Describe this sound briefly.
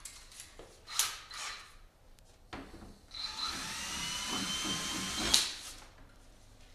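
A few sharp knocks and clatters of tool handling.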